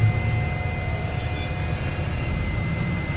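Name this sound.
machine hum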